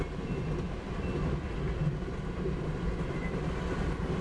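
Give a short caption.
Freight cars of a manifest train rolling steadily past: the continuous rumble and rattle of steel wheels on the rails.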